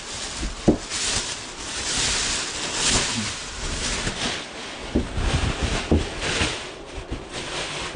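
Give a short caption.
Plastic wrapping crinkling and rustling in irregular handfuls as it is pulled off a new refrigerator, with a few light knocks.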